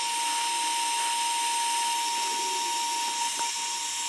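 The handle fan of a JCD 8898 hot air rework gun blowing at raised speed with a steady whine over a rush of air. This is the gun's automatic cool-down mode after it is docked in its stand: the heater is off and the fan cools the heating element.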